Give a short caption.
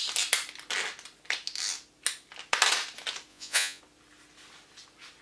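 Handling noise: irregular clicks, taps and rattles as a cordless drill and auger drill bits are picked up, fitted and set down on a wooden workbench.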